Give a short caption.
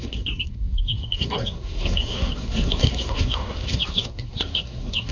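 Cuckoo Marans chicks peeping.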